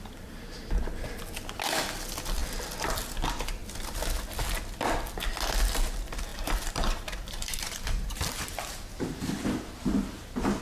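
Clear plastic shrink-wrap on small trading-card boxes being crinkled and torn open by hand. It starts about half a second in as irregular sharp crackles, which thin out near the end.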